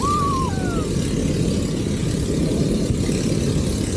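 Wind rushing over the microphone of a camera carried aloft under a parasail: a loud, steady low rumble, with a brief wavering high tone about a quarter second in.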